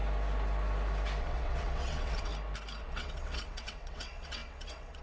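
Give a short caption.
Metal clicking, tapping and scraping as stainless-steel parts are fitted by hand onto the top of a tubular centrifuge.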